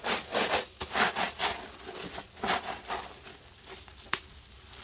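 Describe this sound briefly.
A large foam sponge loaded with thick soapy paste being squeezed and kneaded in rubber-gloved hands: wet squelching and crackling suds in irregular bursts, with short pauses between squeezes.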